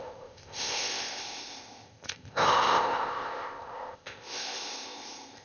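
A woman's slow, deep breathing, in through the nose and out through pursed lips. A quieter inhale comes about half a second in, a stronger exhale about two and a half seconds in, then another soft inhale.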